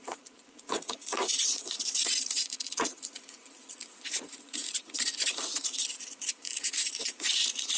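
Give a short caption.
Polystyrene foam enclosure of a radiosonde being pried and broken apart by hand: scattered creaks, scrapes and cracks of the foam.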